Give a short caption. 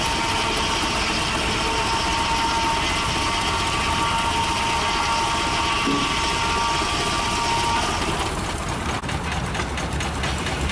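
Belt-driven circular sawmill cutting a log.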